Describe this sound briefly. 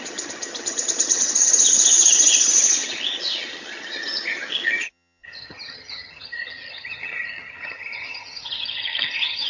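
Songbird singing: rapid chirps and trills in repeating phrases over a steady hiss.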